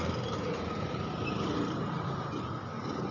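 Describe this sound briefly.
Motorcycle tricycle (motorbike with passenger sidecar) passing close by, its small engine running.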